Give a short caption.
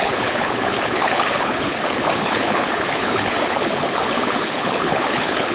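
Shallow stream running over rocks, with occasional splashes as people wade through the water.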